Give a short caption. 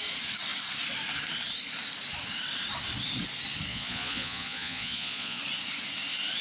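Electric motors of 1/8-scale radio-controlled racing motorcycles whining, with repeated rising whines as the bikes accelerate, over a steady hiss.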